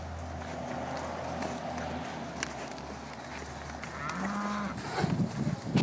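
One of the cattle gives a single short moo about four and a half seconds in. Near the end a louder, irregular scuffling noise starts as the cattle crowd close.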